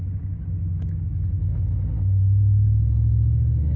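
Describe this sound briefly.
Cammed engine of an OBS Chevy pickup with a new Summit Racing Max Performance carburetor, first idling with the lope of a wilder cam. After a brief cut-out it is heard from inside the cab as the truck accelerates.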